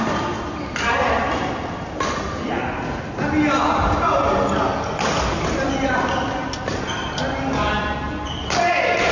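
A badminton doubles rally echoing in a large hall: the sharp smack of rackets striking the shuttlecock every second or two, with players' voices between the shots.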